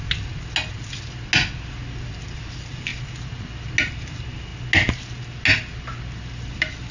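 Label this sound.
tapping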